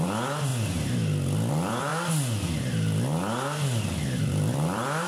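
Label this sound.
motorcycle exhaust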